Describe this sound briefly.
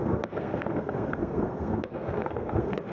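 Many fireworks going off at once: a continuous bed of distant crackling and popping.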